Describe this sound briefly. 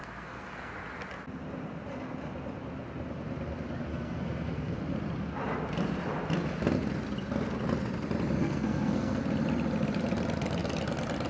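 Road traffic.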